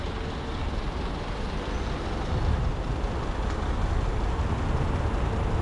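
Wind rumbling on the microphone of a rolling electric bike, with tyre noise, growing slowly louder as the bike picks up speed.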